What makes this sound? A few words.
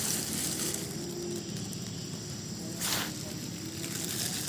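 motorcycle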